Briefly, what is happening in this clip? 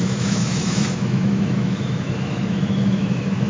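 A steady low hum.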